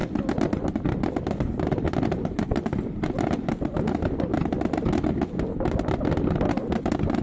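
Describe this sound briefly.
Aerial fireworks bursting in a dense barrage: rapid, irregular bangs and crackling from many shells going off at once, with no pause.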